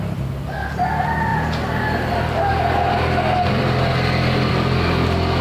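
A rooster crowing once: one long wavering call starting about a second in and lasting about three seconds. A steady low motor hum grows louder underneath it.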